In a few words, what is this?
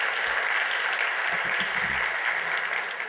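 applause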